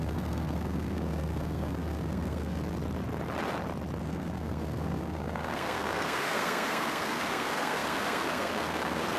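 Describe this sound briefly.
Steady low engine drone from the filming craft.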